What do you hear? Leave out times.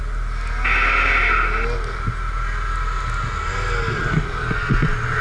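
Snowmobile engines running through deep snow.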